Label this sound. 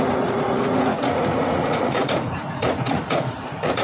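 printer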